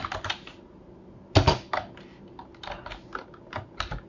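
Typing on a computer keyboard: irregular keystrokes, with a quick run at the start and a couple of louder key strikes about one and a half seconds in.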